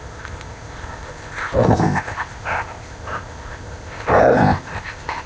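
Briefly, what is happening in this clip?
Two dogs play-fighting, with four short dog noises.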